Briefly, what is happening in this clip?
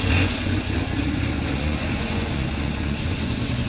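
1950 Crosley Hotshot's small four-cylinder engine running loud through a newly fitted exhaust pipe as the car pulls away.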